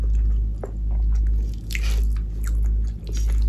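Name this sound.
chewing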